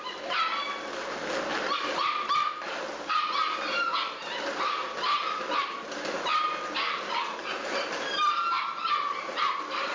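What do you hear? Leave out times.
Belgian Malinois puppies yipping and barking, many short high-pitched yaps overlapping in a constant chorus.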